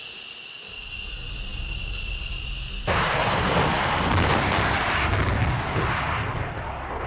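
F-15E Strike Eagle's twin jet engines whining steadily with several high tones. About three seconds in, this switches abruptly to the loud roar of an afterburner takeoff run, which thins out near the end as the jet lifts off and climbs away.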